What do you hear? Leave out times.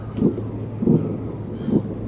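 Distant fireworks going off.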